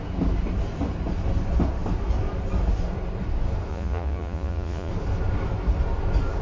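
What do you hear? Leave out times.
Passenger train running along the track: a steady rumble from the carriage, with frequent clicks and knocks from the wheels on the rails.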